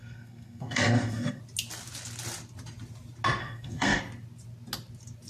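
Kitchen dishes being handled: a plate and utensils knocked against each other and against the sink area. There are three sharp clinks, one about a second in and two close together around three and a half and four seconds in.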